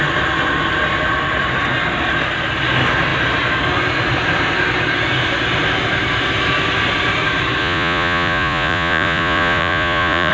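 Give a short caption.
Homemade line-boring machine running steadily: its motor and gear drive turn the boring bar in a backhoe boom pivot, a continuous mechanical whine with several steady tones over a gritty rattle.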